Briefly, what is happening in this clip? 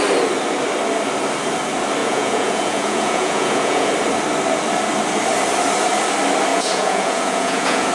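Vacuum cleaner running steadily: a continuous whir with a constant hum.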